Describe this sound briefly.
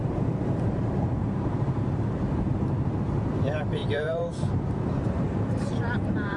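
Steady road and engine noise inside a moving car's cabin, loud on the microphone.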